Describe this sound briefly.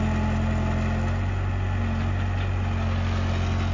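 Caterpillar 308B mini excavator's diesel engine running steadily, its note shifting slightly at times as the machine works.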